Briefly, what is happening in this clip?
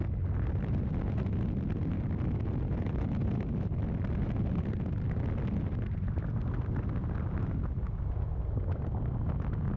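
Strong wind buffeting the microphone in a steady low rumble.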